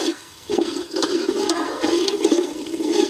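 Sliced onions frying in oil in an aluminium pot, stirred with a metal slotted spatula: swishing, sizzling scrapes through the oil, with a few sharp clicks of the spatula against the pot. The onions are just starting to brown.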